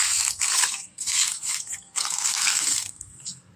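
Paper burger wrapper crinkling as it is unwrapped by hand, in three bursts of rustling that stop about two and a half seconds in.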